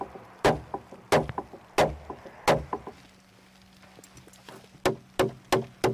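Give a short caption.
Hammer blows on timber logs.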